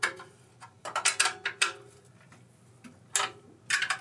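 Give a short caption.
Tools and small metal parts clinking and clattering as they are handled, in irregular bursts of sharp taps and clicks with short quiet gaps between.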